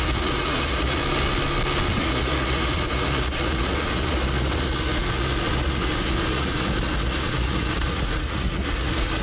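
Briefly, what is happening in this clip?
Scooter engine running at a steady pitch while riding, under a rush of wind and road noise. It is running on a newly replaced air cleaner; the old one was clogged with dust and had made the engine bog and stall.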